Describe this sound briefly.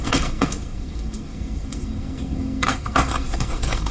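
Irregular small clicks and taps of a precision screwdriver working the screws out of a Lenovo IdeaPad 110-15IBR laptop's plastic bottom panel.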